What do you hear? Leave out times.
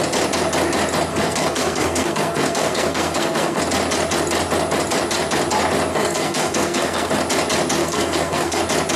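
CNY E900 computerised embroidery machine stitching a design, a fast, even rapid ticking of needle strokes with no stalls or breaks. It runs smoothly on a test run after repair.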